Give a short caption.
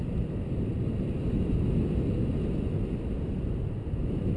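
Wind rushing over the microphone of a paragliding chase cam in flight: a steady low rush of airflow.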